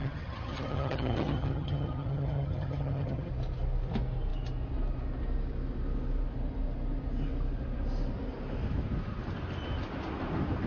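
Heavy diesel engine idling with a steady low hum, with a few sharp clunks and clicks over it, mostly in the first half.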